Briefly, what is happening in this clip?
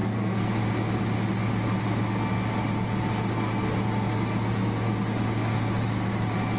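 Steady low drone inside the cabin of a Boeing 777-300ER taxiing in after landing, its GE90-115B engines near idle. A strong, even hum with no change in level.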